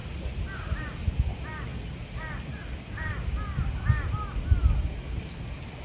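Crows cawing in a quick run of short arched calls, several a second, from about a second in until past the middle. A low rumble runs underneath.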